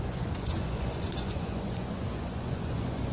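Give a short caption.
Great horned owl hooting.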